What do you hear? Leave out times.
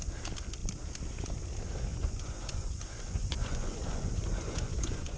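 Mountain bike running fast down a dirt forest trail: a constant rumble of tyres and wind on the camera microphone, with frequent sharp clicks and rattles from the bike over bumps.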